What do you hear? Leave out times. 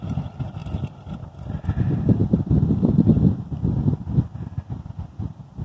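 Dune buggy engine running with a low, uneven puttering, heard from a distance.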